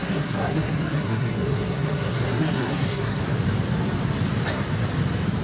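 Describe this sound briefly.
Outdoor crowd chatter mixed with road traffic noise.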